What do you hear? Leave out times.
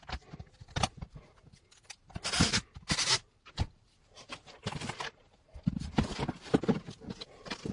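Quick clicks, taps and light scrapes of hands handling the metal gearbox and plastic housing parts of a Parkside jigsaw during reassembly.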